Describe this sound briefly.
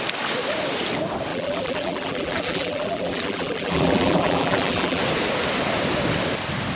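Small waves washing and foaming over a sandy, coral-rock shore, with wind buffeting the microphone.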